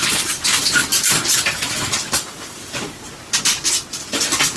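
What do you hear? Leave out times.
Irregular rustling, crinkling and light clicks of a plastic tarp underfoot and being handled as a person steps and crouches on it.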